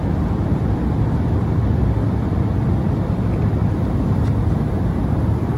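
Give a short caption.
Steady cabin noise of an Embraer 175 jet airliner in flight: a constant low drone of engines and rushing air with a deep, even hum, unchanging throughout.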